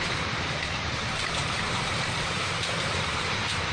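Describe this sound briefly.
Steady drone inside a vehicle cab driving along a flooded, wet highway: low engine and road hum with the hiss of tyres on water-covered pavement.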